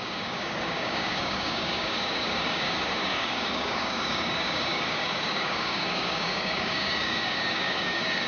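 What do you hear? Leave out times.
Boeing 757-200's two jet engines whining at taxi power after landing.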